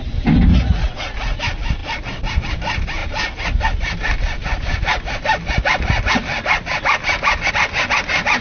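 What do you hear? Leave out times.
Hacksaw cutting through a length of grey PVC drain pipe with steady back-and-forth strokes.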